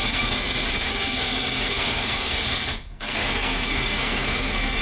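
LEGO Technic 8043 excavator's Power Functions electric motor and gear train whirring steadily while it drives the bucket under remote control. It stops for a moment about three seconds in, then starts again.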